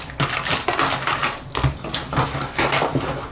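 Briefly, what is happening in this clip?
Hands opening a cardboard box of trading-card packs and handling the packs, with crinkling pack wrappers and sharp clicks and taps as packs are set down on a glass counter.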